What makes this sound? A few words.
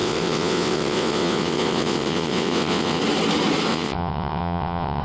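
engine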